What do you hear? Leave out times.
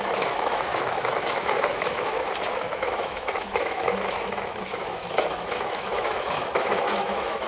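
Plastic toy dump truck and trailer rolling over gritty ground, their wheels and bodies rattling steadily, with scattered clicks.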